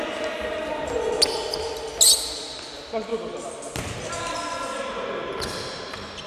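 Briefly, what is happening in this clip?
Indoor futsal play in an echoing sports hall: a ball being kicked and bouncing on the hard floor.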